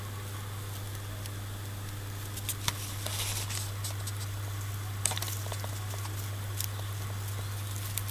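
A steady low hum, with scattered light clicks and taps of kittens' paws and claws moving about on a surface.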